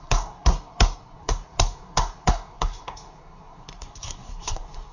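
Chef's knife chopping through a swimming crab's shell and hitting a wooden cutting board: about three sharp chops a second for the first three seconds, then lighter, scattered knife taps.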